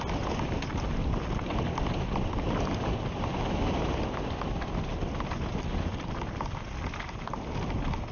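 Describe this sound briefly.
Mountain bike clattering down a rough, rocky trail at speed: tyres crunching over stones and dirt with a steady run of small knocks and rattles, and wind buffeting the helmet-mounted camera's microphone.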